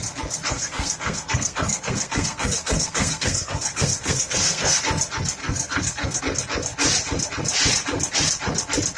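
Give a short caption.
Diesel engine of a truck-mounted rice mill running steadily, with a fast, even chugging beat, driving the mill.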